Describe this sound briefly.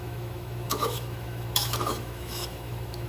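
Slotted metal spatula scraping and clinking against a metal pot as cooked biryani rice is turned over, in about eight separate strokes.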